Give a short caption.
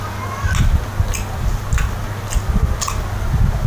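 Close-up eating sounds: sipping from a ceramic bowl and chewing, with about a dozen short, sharp wet mouth clicks scattered irregularly over low rumbling handling noise.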